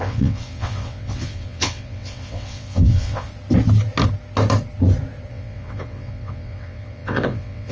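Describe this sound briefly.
Print tongs clicking and tapping against a plastic developing tray while a sheet of photo paper is pushed around in the fixer.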